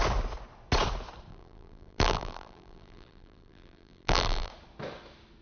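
Four pistol shots at uneven spacing, the last coming about two seconds after the third, each followed by a short ringing tail.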